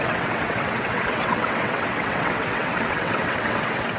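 River water flowing over and around rocks, a steady rushing noise.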